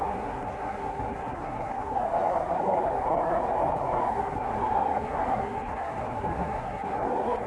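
Wind rushing over the microphone in paraglider flight: a steady noise with a wavering whistle that comes and goes.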